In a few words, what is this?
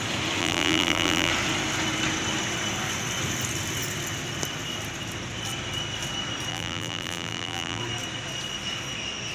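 tools, car horn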